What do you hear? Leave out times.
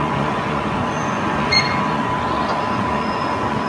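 Zeiss Contura G2 coordinate measuring machine running with a steady hum and a faint high whine as its probe head is driven by joystick.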